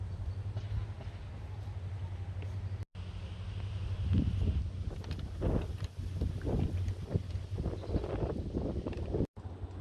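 Wind buffeting the microphone: a steady low rumble, with stronger gusts in the second half.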